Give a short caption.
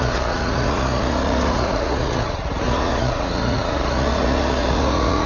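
Single-cylinder adventure motorcycle engine being ridden on a rough dirt trail, its revs rising and falling again and again as the throttle is worked.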